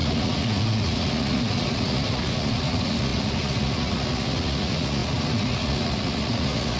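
Steady low hum with an even hiss over it, unchanging throughout, with no distinct clicks or other events.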